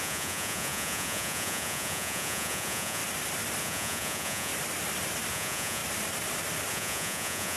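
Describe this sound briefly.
Small waterfall pouring down a rock face and splashing into a pool: a steady, unbroken rush of falling water.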